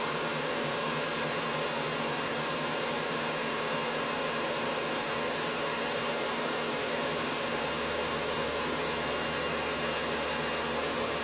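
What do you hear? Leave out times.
Electric stand mixer running at high speed.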